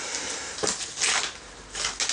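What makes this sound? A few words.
paper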